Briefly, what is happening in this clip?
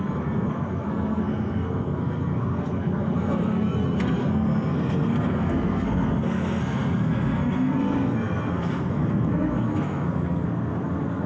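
Transjakarta bus running through city traffic: a steady rumble of engine and road noise.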